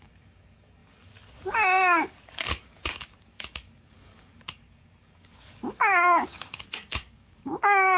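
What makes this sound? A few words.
cat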